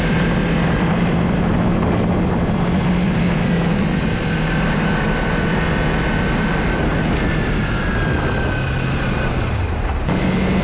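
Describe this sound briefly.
Motorcycle engine running under way.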